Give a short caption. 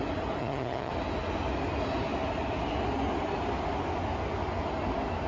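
Toyo Rapid Railway 2000 series commuter train running, heard from inside the passenger car: a steady rumble of wheels on rails with a steady hum.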